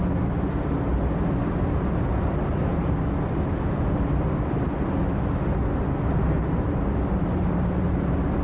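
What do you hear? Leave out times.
Steady low engine rumble of ships in the harbour, with a constant low hum and no sudden sounds.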